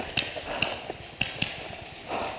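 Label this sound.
paintball marker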